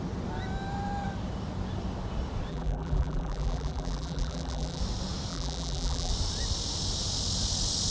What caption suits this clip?
Soundscapes > Urban
Cicadas and gooses
Recorded in a park in Suzhou, China yesterday. You can hear the cicadas on the trees and the gooses by the pond.
birds, insects, nature, summer